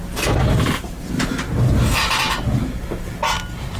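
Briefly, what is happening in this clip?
A computer keyboard being handled and slid off a cloth desk mat: several soft scuffs and a few light clicks and knocks.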